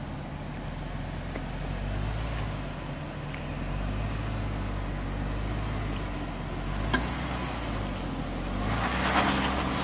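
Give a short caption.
Jeep Wrangler Rubicon engine running at low revs as it crawls up a rock ledge, the revs swelling and easing a little as it feeds in throttle.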